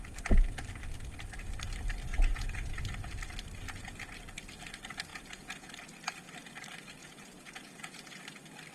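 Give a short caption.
Underwater sound picked up through a GoPro's waterproof housing: a steady hiss full of irregular sharp clicks and crackles.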